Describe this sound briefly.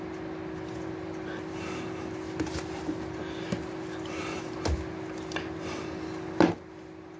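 A Bible being handled close to the microphone.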